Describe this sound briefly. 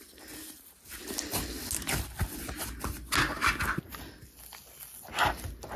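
Soft, doughy slime being squeezed and stretched by hand, giving irregular sizzly crackles and snaps.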